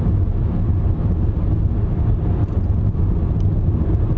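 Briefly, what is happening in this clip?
Steady road noise of a car cruising on a highway, heard from inside the cabin: an even low rumble of tyres and engine that holds level throughout.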